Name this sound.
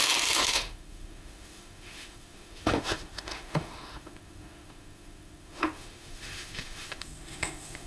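cordless drill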